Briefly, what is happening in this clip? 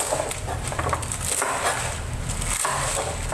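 Chef's knife chopping through leafy green stalks and leaves on a plastic cutting board: a quick, uneven series of crisp cuts and knocks of the blade on the board.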